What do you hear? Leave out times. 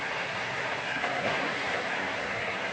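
Komatsu PC120-5 hydraulic excavator's diesel engine running steadily under work as it digs sand and loads a dump truck, with four sharp metal clanks spread across the stretch.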